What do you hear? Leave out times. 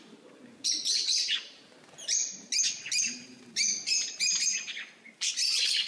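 A group of budgerigars chirping and chattering in short, high-pitched bouts, one after another with brief pauses.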